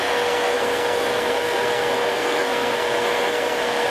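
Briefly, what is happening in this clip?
Electric nail drill with a sanding bit buffing a fingernail, its motor whining at one steady pitch over the steady rush of a nail dust collector's fan.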